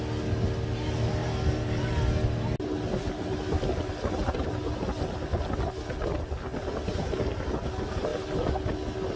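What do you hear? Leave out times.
Motorboat engine running at a steady pitch under rushing wind and water.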